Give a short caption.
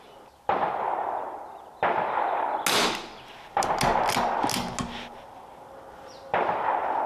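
A dozen or so .22 LR rifle shots at uneven intervals.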